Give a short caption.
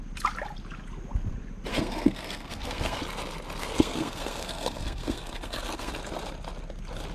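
A wooden canoe being paddled.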